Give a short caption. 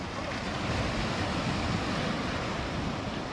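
Small Caribbean surf waves breaking and washing up a sandy beach, a steady rushing wash.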